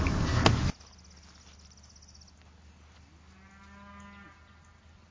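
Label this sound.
livestock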